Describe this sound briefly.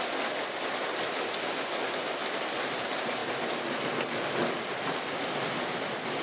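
Heavy thunderstorm rain pouring down, a loud, steady, even hiss.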